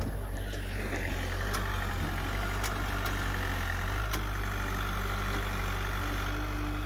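Kubota tractor's diesel engine running steadily under load as its front loader digs into wet mud, with a steady high tone joining it about half a second in.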